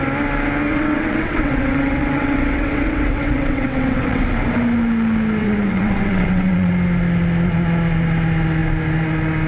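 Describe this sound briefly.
Ford-Cosworth DFV V8 of a Lotus 91 Formula One car, heard from on board at racing speed. Its pitch rises and falls again and again as the car accelerates and slows through the corners.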